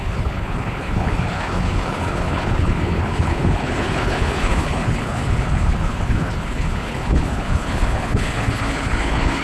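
Street traffic ambience, with motorbikes and cars passing as a steady rumble and hiss. Two short dull thumps come about a second apart in the latter half.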